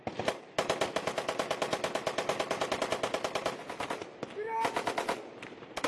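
Close automatic gunfire: a single shot, then a long sustained burst of about ten shots a second lasting some three and a half seconds, with a few more shots near the end.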